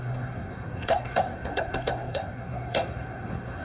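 Metal food cans knocking and clinking, with sharp knocks that ring briefly: two about a second in, a run of lighter taps, and another near three seconds, as the pie filling is tipped out of the cans.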